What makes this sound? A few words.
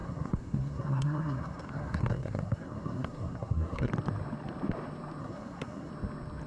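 underwater bubbles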